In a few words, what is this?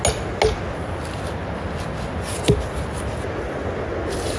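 wood knocking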